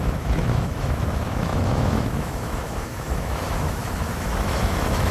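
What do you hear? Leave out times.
Wind buffeting the microphone on a moving motorcycle, over a steady low rumble of engine and road noise.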